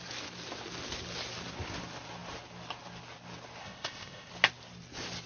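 Wrapping rustling as it is pulled off a boxed diecast model car, with a few light ticks and one sharp click about four and a half seconds in.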